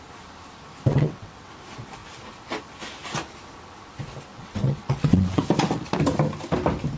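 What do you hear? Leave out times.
A heavy desktop computer being lifted out of a cardboard shipping box.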